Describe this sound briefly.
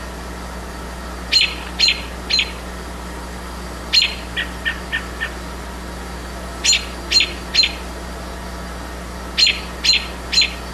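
A bird calling over and over.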